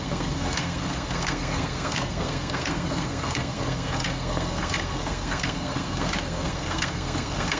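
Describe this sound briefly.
LX-836 outsole stitching machine sewing round the sole of a sandal.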